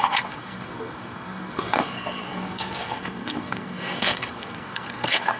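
Coiled air compressor hose dropped and handled on concrete, giving a few scattered clicks and clatters: one cluster at the start, then single ones about one and a half, two and a half, four and five seconds in.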